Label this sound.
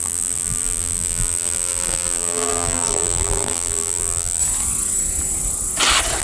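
model airplane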